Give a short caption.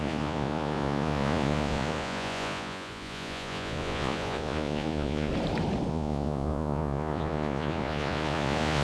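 Waves breaking and washing up a sandy beach, with wind buffeting the microphone.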